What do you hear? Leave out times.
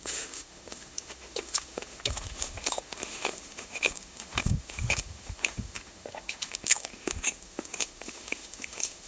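Close-miked chewing of a sushi roll topped with chuka seaweed salad, with many short sharp mouth clicks and smacks.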